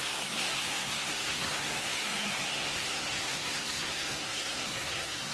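Katla fish pieces and masala paste sizzling steadily in hot oil in a steel kadhai over a high gas flame, easing slightly toward the end.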